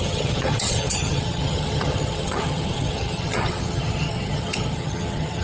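Hands kneading soaked bread into dough in a cut-glass bowl, with about six sharp clinks of fingers against the glass, the loudest two about a second in. A steady low hum sits underneath.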